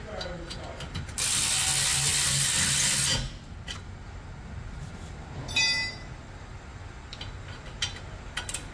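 Cordless electric ratchet with a 7 mm Allen bit running for about two seconds, driving a rear brake caliper bolt in, then stopping. A brief high chirp about five and a half seconds in and a few light clicks of tools being handled follow.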